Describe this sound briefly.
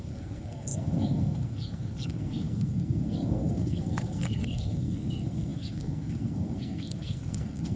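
Small songbirds giving short, scattered chips and tweets over a low steady rumble.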